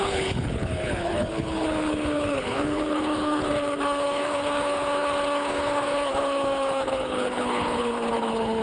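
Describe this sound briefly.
Suzuki GSX-R inline-four sport bike engine at race revs, heard from on board with wind rush, its pitch stepping with gear changes and throttle.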